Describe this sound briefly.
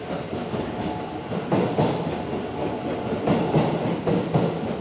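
JR West 207 series electric commuter train pulling into a station platform and braking, with repeated clacks of its wheels over rail joints.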